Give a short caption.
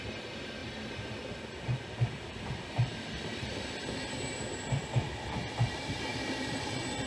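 Vivalto double-deck passenger train rolling past.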